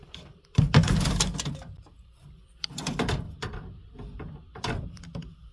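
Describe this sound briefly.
Battery-powered press tool crimping a 1/2-inch copper press fitting.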